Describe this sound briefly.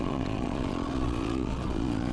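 KTM 250 XC two-stroke dirt bike engine, revving up and down as the throttle is worked, its pitch rising and falling over and over.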